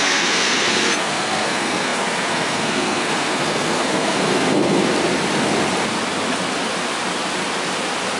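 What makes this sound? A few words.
rain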